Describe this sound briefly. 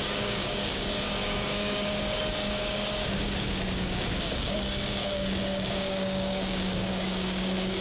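Lotus Exige GT3 race car's engine heard loud from inside the cockpit, running hard under racing load, its note gliding up and down and stepping in pitch a few times.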